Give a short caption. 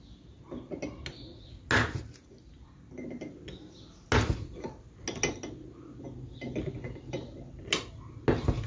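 Homemade steel pulley puller being worked with a wrench on a washing-machine motor's pulley: irregular metal clinks and knocks of the wrench and steel bar.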